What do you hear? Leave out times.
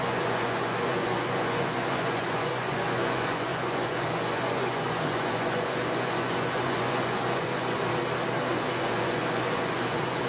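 Sandblaster blasting a sheet of glass: a steady hiss of compressed air and abrasive grit with a constant machine hum underneath, unbroken throughout.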